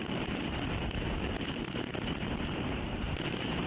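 Wind buffeting the microphone: a loud, steady low rumble with no distinct bangs standing out.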